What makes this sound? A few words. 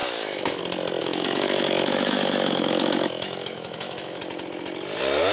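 chainsaw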